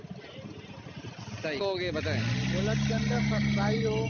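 Voices talking over street noise. From about halfway, a steady low vehicle engine hum, as of an engine idling close by, runs under the speech.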